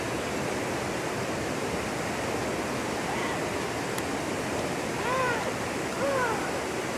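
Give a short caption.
Steady rushing of flowing canal water.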